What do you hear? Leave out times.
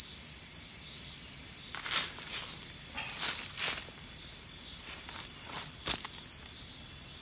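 Steady, high-pitched insect drone, one unbroken tone.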